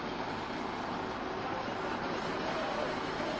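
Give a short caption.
Heavy diesel engine of a mobile crane running steadily under load as it hoists a steel footbridge off a lorry trailer.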